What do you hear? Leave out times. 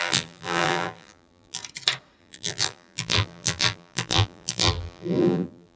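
Small magnetic balls clicking and snapping together: sharp single clicks and quick clattering runs, broken by a couple of brief pauses.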